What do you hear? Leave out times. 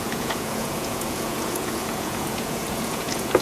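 Cat grooming itself, licking its paw and face: a handful of soft, scattered clicks of the tongue.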